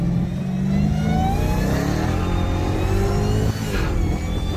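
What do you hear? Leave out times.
Dodge Charger SRT Hellcat's supercharged V8 at full throttle in a hard acceleration pull, heard from inside the cabin. The engine note climbs in pitch, drops back at each upshift and climbs again, with rising wind noise as speed builds.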